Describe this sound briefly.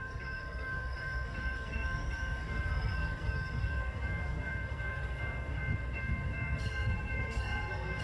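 Diesel freight locomotive rumbling slowly toward a grade crossing while the crossing bell rings steadily.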